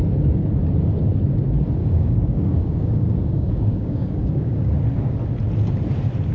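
Steady low rumble of boat engine noise mixed with wind buffeting the microphone over choppy water.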